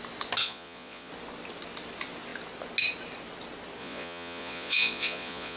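Metal spoon clinking against a bowl as a toddler spoons up food: three sharp ringing clinks, about half a second in, about two and a half seconds in, and near the end, with a few lighter taps between.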